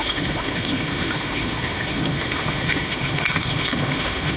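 Shallow creek trickling over stones, with one sharp click about three-quarters of the way through.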